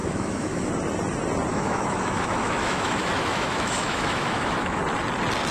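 Wind buffeting a phone's microphone on a moving motorbike: a loud, steady rushing noise, heavy in the low end.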